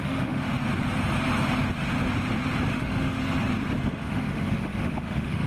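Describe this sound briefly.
Forage harvester chopping maize and a John Deere tractor pulling a silage wagon alongside it, their diesel engines running steadily.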